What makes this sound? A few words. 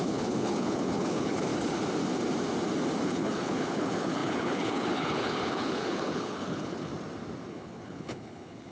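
ocean surf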